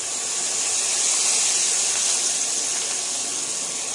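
Onions, mint, coriander and ginger-garlic paste sizzling in hot oil in a pan: a steady hiss that swells a little about a second in. The masala is being sautéed until the raw ginger-garlic smell cooks off.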